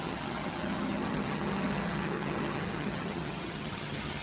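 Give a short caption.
Steady road-traffic noise with vehicles passing.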